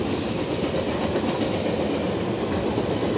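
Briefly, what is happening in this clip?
Freight train cars carrying open-top containers rolling past at speed, their steel wheels running on the rails in a steady, continuous rush of noise with faint repeated clicks.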